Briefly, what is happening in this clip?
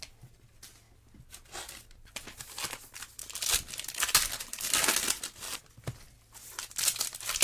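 Trading-card pack wrappers being torn open and crinkled by hand, in repeated clusters of crackling.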